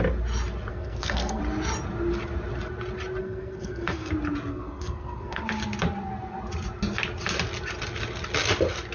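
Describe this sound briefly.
Kitchen knife chopping vegetables (cabbage, spinach, apple) on a plastic cutting board: irregular sharp knocks of the blade striking the board, over a steady low hum.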